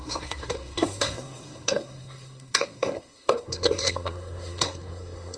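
Raw chicken pieces being stirred into a wet masala in an aluminium pot, with irregular scrapes and clinks of a steel spoon against the pot.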